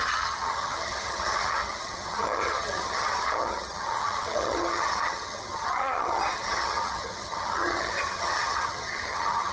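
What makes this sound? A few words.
heavy breathing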